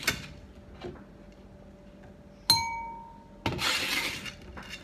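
A metal spoon scraping bread crumbs across a metal pizza pan, twice in short rough strokes, with one bright ringing clink about two and a half seconds in as the spoon strikes a dish.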